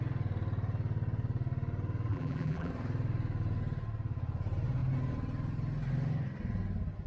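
Royal Enfield Thunderbird 350's single-cylinder engine, the older non-J-series unit, pulling away from a standstill and riding off, its exhaust beating in quick even pulses. It gets quieter about six and a half seconds in.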